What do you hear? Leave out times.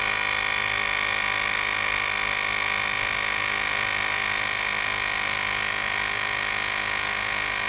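Kepeak portable cordless tire inflator's electric air compressor running steadily, pumping up a car tire through its hose.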